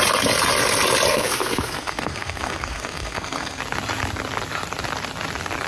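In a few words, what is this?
geese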